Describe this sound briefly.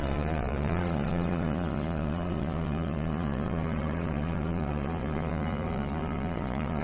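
Kubota L4600 compact tractor's four-cylinder diesel engine running steadily while pulling a land leveler slowly over asphalt millings.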